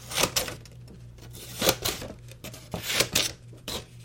Sound effects > Objects / House appliances
Cutting paper with scissors. Recorded on Zoom H6 and Rode Audio Technica Shotgun Mic.